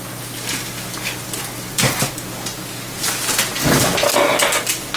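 A person chewing a mouthful of an Italian sub sandwich: faint, scattered wet mouth sounds, with a sharper smack about two seconds in and a louder stretch of chewing around four to five seconds.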